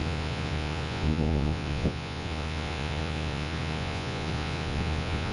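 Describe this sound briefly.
Wind buffeting the microphone outdoors: a steady, fluttering low rumble with a hiss above it.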